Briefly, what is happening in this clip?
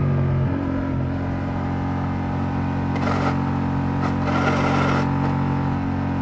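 Honda Transalp 750's parallel-twin engine pulling through a series of bends at road speed, heard from the rider's seat.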